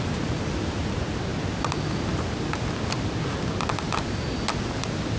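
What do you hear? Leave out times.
Steady hiss, with a scatter of sharp little clicks.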